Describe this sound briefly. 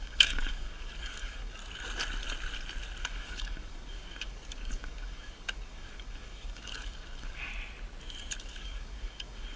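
Water splashing and sloshing around a kayak during a fight with a big king salmon at the boat, with scattered knocks and clicks from the rod and gear against the hull.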